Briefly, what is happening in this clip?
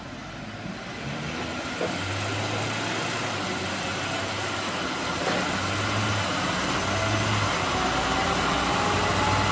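A 2007 Audi Q7's engine runs in gear with the car up on a lift, turning the drivetrain and free-spinning wheels.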